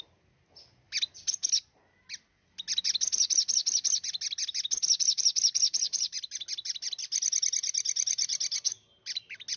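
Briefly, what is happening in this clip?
Sunbird ('sogon') singing.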